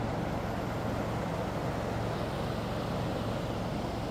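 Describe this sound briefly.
Steady rushing of a shallow mountain stream running over stones and small cascades.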